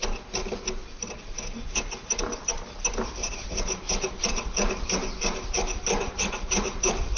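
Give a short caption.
Hand plane cutting along the edges of wooden boards in a quick series of short strokes. It is shooting the edges with the blade set fine, each stroke run towards the centre so the edge grain does not tear out.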